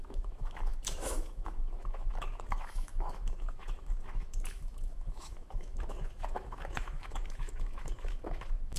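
Close-miked mukbang eating: a woman chewing, smacking and slurping food from chopsticks, with many quick wet clicks from her mouth over a steady low hum.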